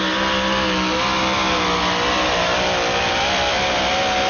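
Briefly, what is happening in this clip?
Supercharged engine of a modified 4x4 pulling truck at full throttle pulling the sled.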